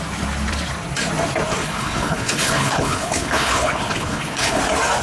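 A metal ladle stirring chicken pieces through thick yogurt masala in a metal pot, with scattered clinks and scrapes of the ladle against the pot, over a soft sizzle from the low flame.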